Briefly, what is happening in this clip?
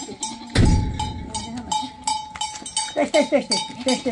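A herd of goats arriving, bleating again and again in wavering calls.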